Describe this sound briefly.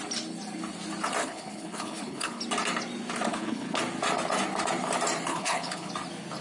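Wire bird cage being handled and moved about: irregular clicks, taps and light metallic rattles from its bars and base.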